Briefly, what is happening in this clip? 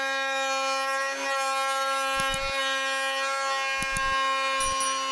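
Table-mounted router spinning a flush trim bit with a steady high whine as it trims two clamped plywood pieces to match each other, with a few short low thumps as the wood is worked along the bit.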